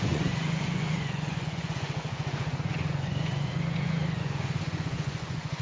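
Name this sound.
motorcycle engine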